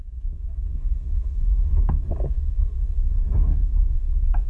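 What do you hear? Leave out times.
Airboat engine running with a steady low rumble.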